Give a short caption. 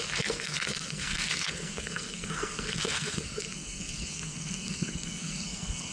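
Night insects.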